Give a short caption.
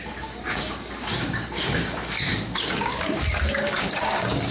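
Water splashing and dripping, an uneven run of small splashes and taps rather than a steady flow.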